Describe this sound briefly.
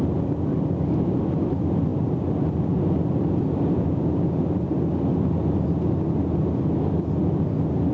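Steady cabin roar of an Airbus A321 climbing after takeoff, heard from a window seat over the wing: jet engine noise and rushing air, deep and even with no change in pitch.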